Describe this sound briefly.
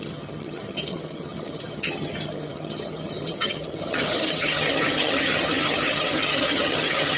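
Ginger-garlic paste frying in hot oil in an aluminium pot, stirred with a metal spatula. A few clinks of the utensil against the pot over a lighter sizzle.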